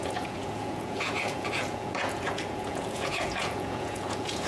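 Kitchen knife cutting and scraping through raw chicken thigh skin on a plastic cutting board: a few soft, short scrapes and taps about a second apart, over a faint steady hum.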